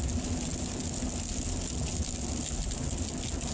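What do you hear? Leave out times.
Steady car road noise heard from inside the cabin while driving on a wet highway, with tyres and engine running and rain on the windshield.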